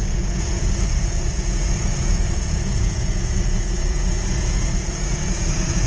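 Axial Yeti electric RC car running along a paved street, heard through its onboard camera. A steady low rumble from the tyres and drivetrain runs under a thin, constant high whine.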